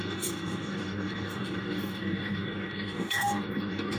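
Crockery clinking as a plate of food is dished up: one sharp, ringing clink about three seconds in, then a few quicker clinks near the end, over a low steady background hum.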